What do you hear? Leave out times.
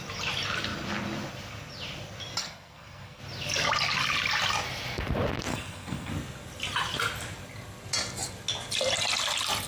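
Water poured into an aluminium pressure cooker in several short splashes.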